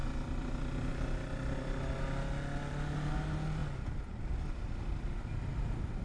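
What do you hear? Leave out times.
Kawasaki Ninja 650's parallel-twin engine idling steadily.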